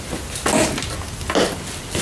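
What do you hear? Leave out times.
Scattered metal clinks and knocks of tools and parts being handled in a car's engine bay.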